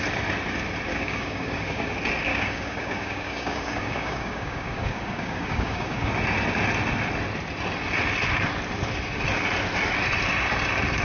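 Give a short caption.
Heavy machinery working: a tree chipper and grapple excavator running steadily, the grinding noise swelling and easing as wood is fed through.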